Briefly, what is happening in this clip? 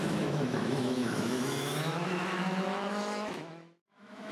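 Ford Fiesta R5 rally car's turbocharged four-cylinder engine revving hard, its pitch climbing and falling again and again as it shifts through the gears.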